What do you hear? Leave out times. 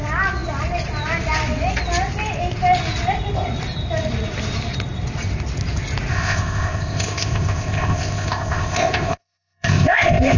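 Voices talking faintly outdoors over a low steady rumble.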